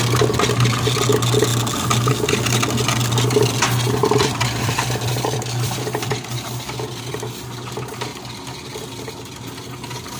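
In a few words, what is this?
belt drive motor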